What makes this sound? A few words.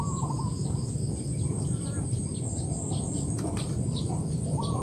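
spotted dove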